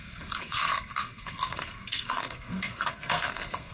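Crab shell crunching close up as the cooked crab is bitten and chewed: a quick, irregular run of sharp crackles starting about half a second in.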